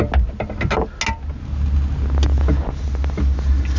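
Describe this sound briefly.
Hand tools clicking and knocking against metal engine fittings in irregular bursts.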